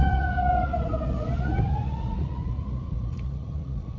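Emergency-vehicle siren wailing, its pitch sliding slowly down for the first second and a half, then rising back up. It is heard from inside a car's cabin over the low rumble of the engine and road.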